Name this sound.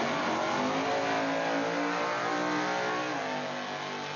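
drag car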